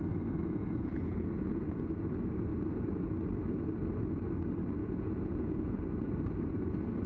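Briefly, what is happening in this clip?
Cabin noise of a jet airliner taxiing, its engines at low taxi power: a steady, unchanging low noise.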